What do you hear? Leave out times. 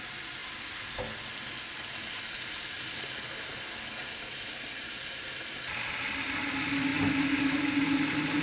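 A few soft knocks.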